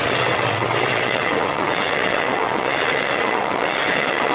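TransPennine Express Class 68-hauled train of Mark 5A coaches passing close by at speed: a steady, loud rush of wheels on rail.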